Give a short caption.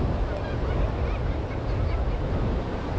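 Ocean surf washing steadily ashore, with wind rumbling on the microphone.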